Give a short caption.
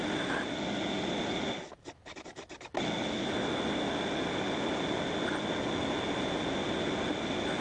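Metal lathe running, its spindle and drive giving a steady mechanical whir while a steel bar turns in the chuck.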